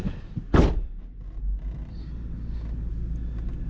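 A truck's driver door slamming shut with a heavy thunk about a second in, then the engine running with a steady low rumble, heard from inside the cab.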